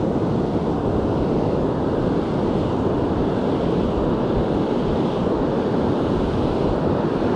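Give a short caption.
Ocean surf breaking and washing up the sand in a steady wash, with wind buffeting the microphone.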